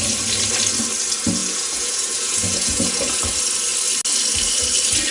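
Kitchen faucet running a steady stream into a stainless steel sink, water splashing as a sponge is rinsed and wrung under it. The sound cuts out for an instant about four seconds in.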